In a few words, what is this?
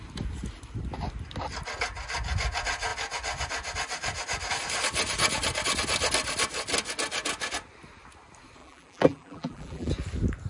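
grater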